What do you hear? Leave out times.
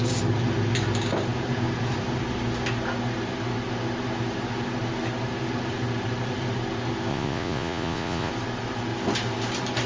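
A steady mechanical hum.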